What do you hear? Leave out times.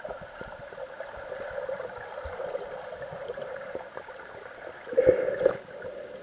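Muffled water sloshing and gurgling, heard through a cheap action camera's own microphone, irregular and swelling louder several times.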